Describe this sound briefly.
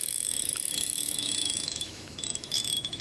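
Fishing reel being cranked to work the bait back, a fast whirring click.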